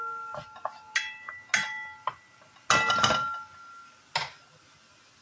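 Wooden spoon knocking and scraping against a nonstick frying pan while stirring chopped onion, the pan ringing briefly after several of the knocks. The knocks stop about four and a half seconds in.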